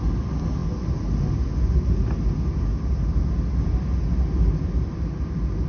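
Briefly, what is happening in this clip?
Seoul Subway Line 7 electric train heard from inside the carriage while running at speed across a river bridge: a steady low rumble of wheels on rails and running gear.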